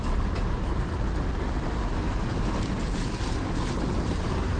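Traffic on a rain-wet street: a steady hiss of tyres with a low rumble.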